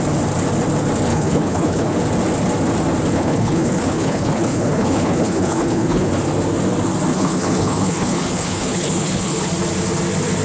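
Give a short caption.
NASCAR Xfinity-type Toyota GR Supra race car's V8 engine idling steadily, just after being fired up for a start-up and leak check.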